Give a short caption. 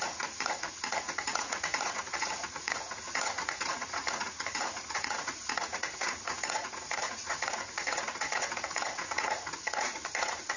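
Chopped garlic sizzling and crackling in hot vegetable oil in a metal frying pan, with a metal spoon scraping and clinking against the pan as it is stirred.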